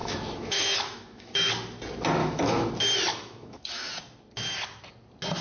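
A series of six or seven short rustling, scraping handling sounds, each about half a second long with gaps between, a few with a brief squeak, from gloved hands working on plastic parts and wiring of a washing machine.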